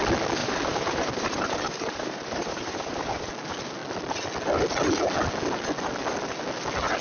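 Wind rushing over the microphone with the Honda CG 150 Fan motorcycle's single-cylinder engine running at high speed, about 140 km/h, with a few louder gusts a little past the middle.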